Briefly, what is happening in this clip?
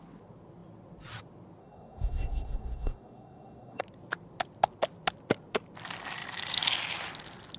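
Close-miked ASMR sounds of cosmetics being handled: a string of sharp taps and clicks on plastic and glass containers, with a few longer scraping and crinkling passages as product is worked on a silicone mat.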